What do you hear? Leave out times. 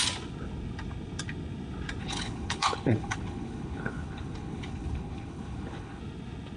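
Mechanical clicks and clacks of a Baikal semi-automatic 12-gauge shotgun being handled and loaded between shots.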